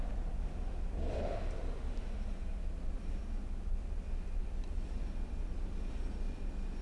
Krusvari, Chorwacja - forest works at a waterfall site
recorded at one of the waterfalls on the seven waterfalls trail near Buzet. chainsaw and lumberjack conversations (roland r-07)
Istarska županija, Hrvatska, 7 September